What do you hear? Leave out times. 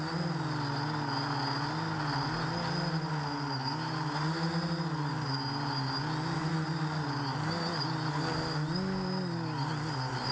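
Quadcopter's electric motors and propellers buzzing, heard close from the onboard camera, the pitch rising and falling constantly with the throttle as it weaves between trees.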